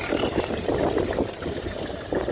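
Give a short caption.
Harbour ambience of fishing boats.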